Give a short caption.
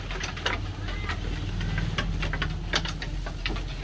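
Sheep pulling and chewing fresh cut grass at a wooden feed trough: irregular crisp crunches and rustles, a few sharper ones, over a steady low hum.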